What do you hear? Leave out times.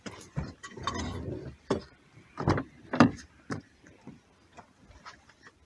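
Handling noise from a phone being carried and moved: scattered clicks, knocks and short rustles.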